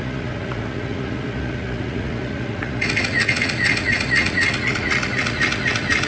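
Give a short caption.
Frothed milk pouring from a glass measuring cup into a mug of tea.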